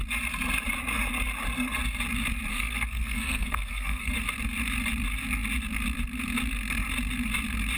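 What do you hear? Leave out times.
Steady, loud rumble and rattle of a bike-mounted action camera riding a dirt trail, the tyres running over the ground and the mount shaking, with wind on the microphone.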